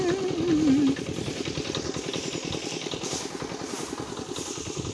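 Electric-motor-driven paddy threshing machine running with a rapid, even pulsing clatter. A wavering tone falls in pitch through the first second.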